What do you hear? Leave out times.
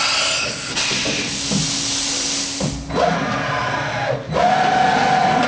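1991 Bridgeport Interact 412X CNC machining center working through a tool change and cycle.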